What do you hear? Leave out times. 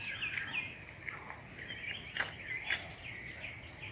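Steady high-pitched insect drone with scattered bird chirps.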